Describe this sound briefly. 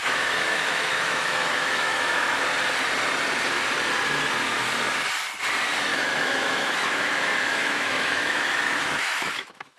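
Power tool grinding a wooden hammer handle blank held in a vise.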